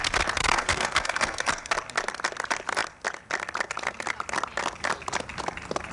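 A group of people applauding, a dense patter of hand claps that thins out in the second half.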